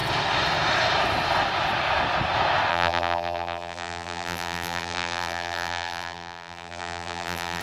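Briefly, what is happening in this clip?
Jet engines of a four-engined Boeing 747 landing, running loud and steady with a whine that slowly falls in pitch.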